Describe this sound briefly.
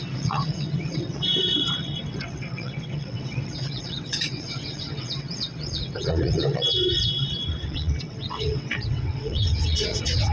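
Small birds chirping, a quick run of short high calls that goes on throughout.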